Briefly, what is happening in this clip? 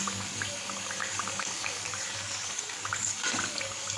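Samosas deep-frying in hot oil: a steady bubbling sizzle with many small crackling pops, and a few sharper clicks.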